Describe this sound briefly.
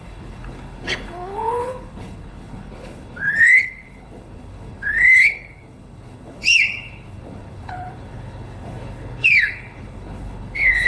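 Alexandrine parakeets calling: a series of short, rising whistled calls.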